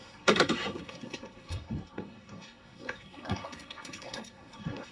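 Handling noise aboard a small fishing boat while a fish is held on the line: a sharp clatter about half a second in, then irregular knocks and clicks.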